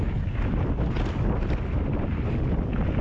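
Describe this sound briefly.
Wind buffeting the microphone of a camera riding on a mountain bike at speed on a gravel single track, a steady rush with the crunch of tyres on gravel and a constant clatter of small knocks from the bike over the rough ground.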